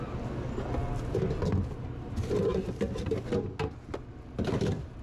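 Hands working at a sandwich counter: a quick run of clicks, knocks and rustles, like plastic containers, lids and wrapping paper being handled.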